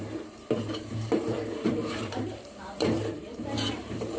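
A spoon stirring onion purée as it fries and sizzles in hot oil in a cooking pan, knocking against the pan about once or twice a second.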